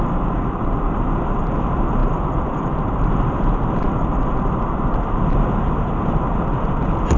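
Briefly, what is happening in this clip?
Steady road and engine noise inside a vehicle cruising at highway speed, a dense low rumble with tyre hiss, picked up by a dashcam behind the windshield.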